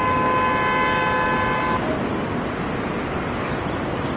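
Locomotive horn giving one steady blast of about two seconds, cutting off about two seconds in, over the steady rumble of a passing freight train.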